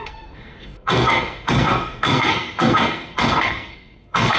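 Six sharp, ringing metallic clunks, about one every half second, as a Holden HQ rear axle is yanked outward by its brake drum to work it out of the Salisbury diff housing.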